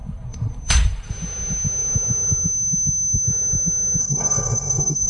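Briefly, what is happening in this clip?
Layered sound-design soundscape.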